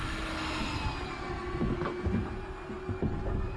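Fishing boat's engine running with a steady low rumble, and a few light knocks about one and a half and two and a half seconds in.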